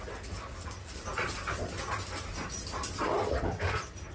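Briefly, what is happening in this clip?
Two dogs play-wrestling, making soft dog noises in a few short, faint bursts.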